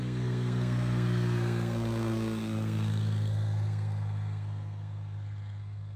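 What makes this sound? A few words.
floatplane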